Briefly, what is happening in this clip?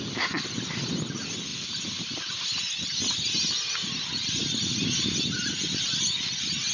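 Golf iron striking the ball off the fairway.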